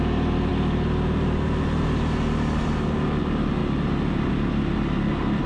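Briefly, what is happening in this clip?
ATV engine running steadily, with little change in pitch.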